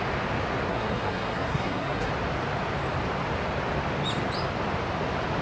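Senpiro waterfall's steady rushing noise, with two short high bird chirps about four seconds in.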